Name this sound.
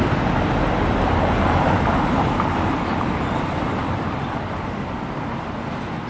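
traffic noise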